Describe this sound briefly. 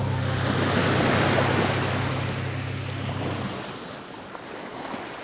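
Ocean surf washing in as a soft, even rush that slowly fades.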